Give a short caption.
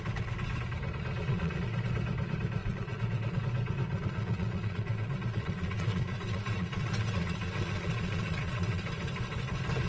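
Lister SR1 single-cylinder diesel engine of a 1979 Smalley 5 mini digger running steadily while the digger's arm and bucket dig.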